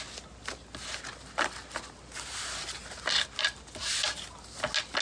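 Paper cards being gathered up and stacked on a wooden table: a scatter of light taps and clicks, with a brief sliding rustle about halfway through.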